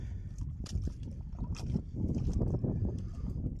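Wind rumbling on the microphone, a steady low noise, with a few faint scattered clicks.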